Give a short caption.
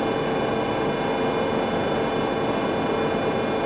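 Large Waldrich Siegen double-column CNC milling and boring machine running, a steady machine hum with several held whining tones as its spindle ram moves down.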